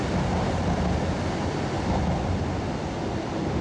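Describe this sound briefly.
100 Series Shinkansen train running along the station tracks.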